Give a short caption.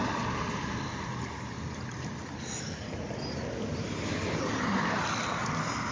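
Standing gutter water draining into a freshly unclogged drain pipe.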